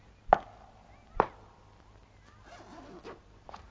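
Two sharp knocks about a second apart, a boot's high heel striking the tiled floor, each with a short ringing tail from the tiled room. Then a short rustle of handling and a light click near the end.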